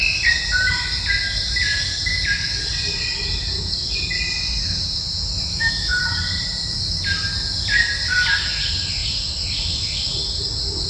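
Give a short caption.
Forest ambience: a steady high-pitched insect drone runs throughout.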